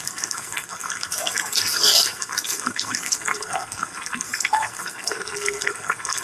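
Pot of instant noodle soup at a rolling boil, bubbling with a steady patter of small pops. A brief louder burst of noise comes about two seconds in.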